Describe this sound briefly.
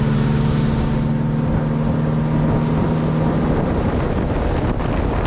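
Boat's outboard motor throttling up as the boat pulls away.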